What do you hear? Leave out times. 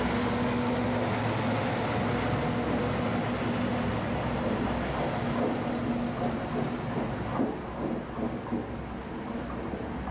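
Diesel-hauled Network Rail weedkiller train passing close by: the locomotive's engine drones steadily over the rumble of wheels on rail.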